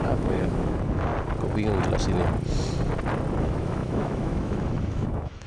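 Wind buffeting the microphone of a moving motorbike, over its engine and road noise. The wind noise drops away sharply near the end.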